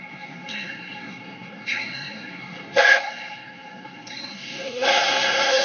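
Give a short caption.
Multi-note steam whistle of Lehigh Valley Vulcan 0-6-0 locomotive #126 sounding a chord.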